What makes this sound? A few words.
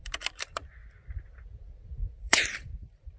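rifle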